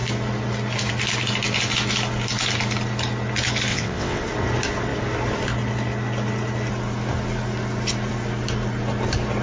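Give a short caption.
Electric cooktop humming steadily under a pot of boiling water, with bursts of packet crinkling and rustling as instant-noodle packaging and a flakes sachet are opened and shaken out over the pot.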